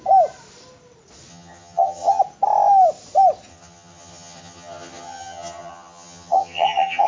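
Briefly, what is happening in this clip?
Spotted dove cooing: six short phrases of three or four notes each.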